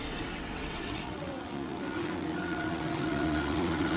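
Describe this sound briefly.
Heavy diesel construction machinery running steadily.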